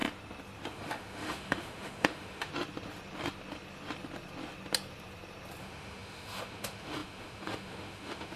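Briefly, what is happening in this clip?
Soft, slightly crunchy freezer frost being crunched in irregular sharp crackles and crunches.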